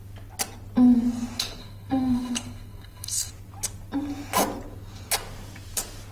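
A woman's short moans, each a brief note sliding slightly down, about once a second, with sharp breaths and soft smacking sounds in between.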